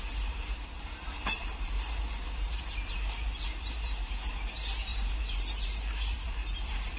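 Tank-wagon freight train rolling away along the track, a steady low rumble.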